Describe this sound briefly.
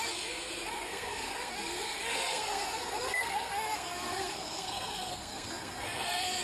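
Several nitro engines of 1/8-scale RC buggies racing around the track, their pitch rising and falling over and over as the cars accelerate and brake.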